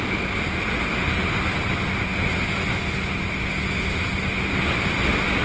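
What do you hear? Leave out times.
Motorboat under way on a lake: a steady drone of the engine mixed with the rush of water along the hull and some wind noise.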